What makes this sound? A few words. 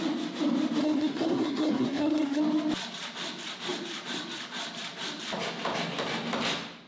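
hand saw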